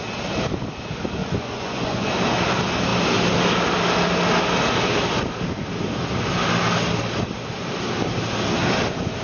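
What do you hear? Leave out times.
Jet airliner engines running.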